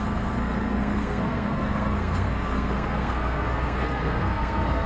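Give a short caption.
MTR M-Train electric multiple unit departing a station, heard from inside the car.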